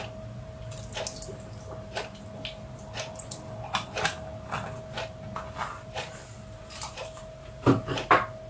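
Lemon juice shaken from a small plastic bottle, dripping onto raw chicken pieces in a steel bowl as faint, irregular ticks about once a second. A few louder knocks come near the end, over a faint steady hum.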